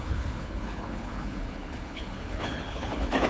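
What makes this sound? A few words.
traffic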